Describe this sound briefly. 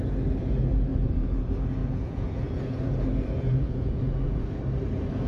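Freight train's autorack cars rolling past on the rails: a steady low rolling noise of steel wheels on track.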